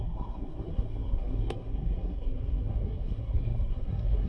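DAF XF 95 truck driving down the road, heard from inside the cab: a steady low engine drone under road noise, with one sharp click about one and a half seconds in.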